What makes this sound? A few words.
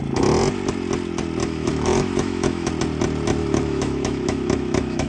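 motorcycle engine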